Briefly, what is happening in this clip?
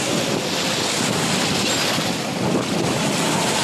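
Wind on the microphone over the wash of small surf.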